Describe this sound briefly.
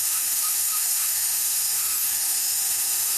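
Rotary tool handpiece spinning a rotary file inside a wax ring, grinding the interior round with a steady, high-pitched hiss.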